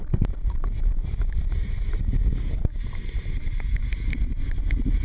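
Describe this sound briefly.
Water sloshing and gurgling against a waterproof camera held at the surface beside a kayak.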